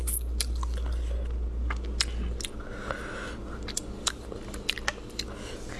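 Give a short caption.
Close-up chewing and biting as spiced braised rabbit head is eaten, with many sharp clicks and crunches of meat and small bones being pulled apart and chewed. A steady low hum runs underneath.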